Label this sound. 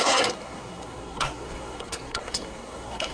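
sewing machine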